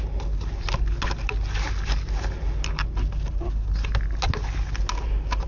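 Irregular light clicks and rustling of gloved hands working plastic connectors and wiring harness on a diesel truck engine, with one sharper click about half a second in. A low steady hum runs underneath.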